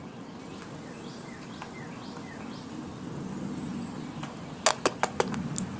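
Near-quiet background with a few faint, high falling chirps, then about five sharp clicks in quick succession about four and a half seconds in.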